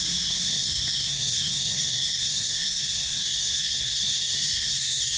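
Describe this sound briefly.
Steady high-pitched drone of forest insects, with a low rumble underneath.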